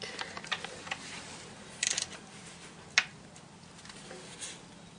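Small metal clicks and clinks of a spanner being fitted onto a radiator-mounting bolt on a motorcycle, with a quick rattle of clicks about two seconds in and a single sharp click about a second later.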